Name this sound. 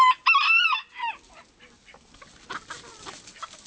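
rooster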